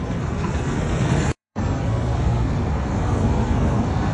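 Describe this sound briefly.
Steady low rumble of outdoor city noise, like traffic, with no voices.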